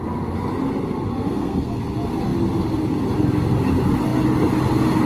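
Large multi-axle truck's engine running steadily as it drives through deep mud.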